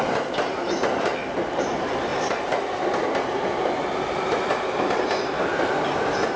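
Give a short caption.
JR East E231 series electric train pulling out of a station.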